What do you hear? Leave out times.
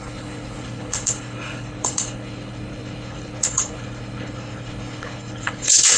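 Computer mouse clicks and keyboard keystrokes while a value is entered.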